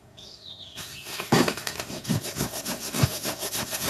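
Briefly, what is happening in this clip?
Hand saw cutting through a thin fallen log in quick, even back-and-forth strokes.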